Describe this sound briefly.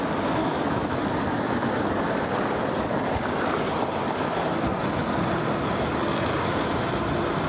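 Wind rushing over the microphone and tyre noise from a Nanrobot N6 72V electric scooter riding fast on a paved road: a loud, steady rushing noise.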